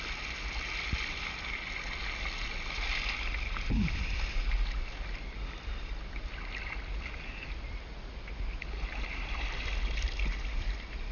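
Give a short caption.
Sea kayak paddling in choppy water: paddle strokes and wavelets splashing and lapping against the hull, over a steady low rumble.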